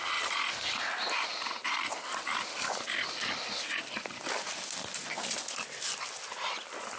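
American bully dog panting in quick repeated breaths while walking, with scattered light crackles of steps on dry ground.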